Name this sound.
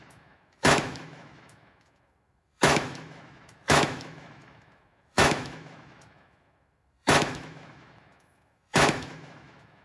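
rifle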